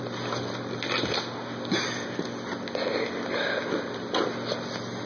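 Crinkling and rustling of gift wrapping paper on a small box being handled, with a few sharp clicks and knocks.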